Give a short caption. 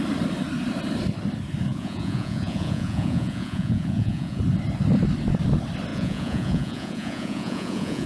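Wind rumbling on the camera microphone: a steady low rush that swells and dips in gusts.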